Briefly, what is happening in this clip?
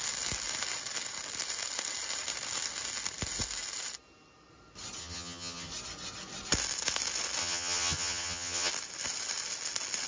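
Flux-core wire-feed (MIG) welder arc crackling and sizzling steadily as a bead is laid along a 14-gauge steel plate T-joint with .035 flux-core wire.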